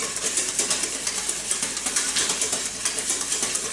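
Wire balloon whisk beating eggs and sugar in a stainless steel bowl: a fast, steady run of scraping, clinking strokes against the metal, several a second.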